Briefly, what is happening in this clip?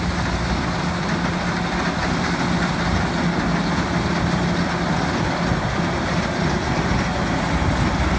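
Fendt 6335 C combine harvester at work harvesting, its engine and threshing gear running with a steady hum.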